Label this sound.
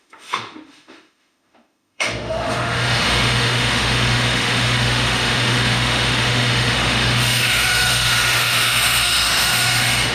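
table saw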